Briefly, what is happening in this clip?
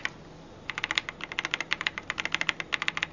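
KZZI K75 Pro 75% mechanical keyboard with Moment linear switches being typed on fast.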